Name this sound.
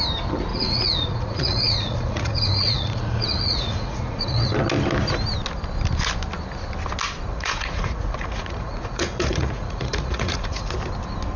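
rifle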